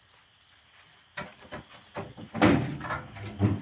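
Several light knocks, then a loud clanking thud a little under three seconds in and a second thud about a second later: metal truck body parts being handled at a pickup's bed.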